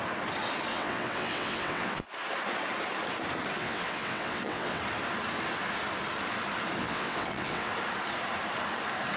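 HO scale model freight train's wagons rolling past on the track, a steady rolling noise with a few short clicks, and a sharp click with a brief dropout about two seconds in.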